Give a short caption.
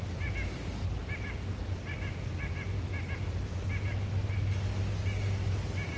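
Woodland ambience.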